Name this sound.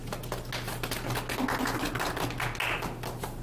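applause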